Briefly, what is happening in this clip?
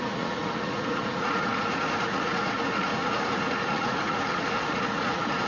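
South Bend 10L metal lathe running under power with a steady whine and hum.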